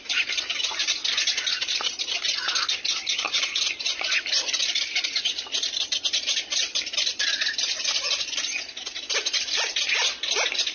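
Dense, fast clicking and crackling chatter from birds at a nesting colony, with a few short falling chirps about nine and a half seconds in.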